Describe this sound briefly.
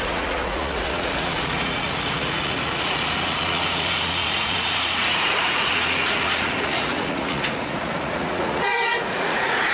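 Hino 500 truck-and-trailer's diesel engine running loud as the loaded rig drives past close by, with a deep rumble and heavy road noise.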